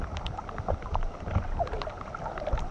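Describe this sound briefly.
Fast floodwater gurgling and splashing against an inflatable kayak's hull as it drifts downstream, with an uneven low rumble and many scattered sharp ticks of raindrops on the camera housing.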